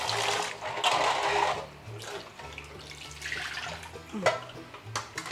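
Kitchen tap running into a steel bowl of eggs as they are rinsed, stopping about one and a half seconds in. A couple of light knocks follow as the steel bowl of eggs is handled.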